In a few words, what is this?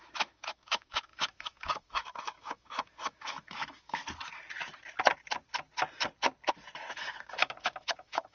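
ink dauber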